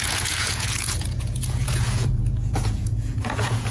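Soft rustling of a cotton dust bag and tissue paper as a sandal is handled, strongest in the first second, over a low steady hum.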